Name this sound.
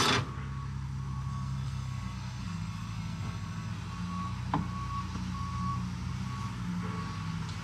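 dozer engine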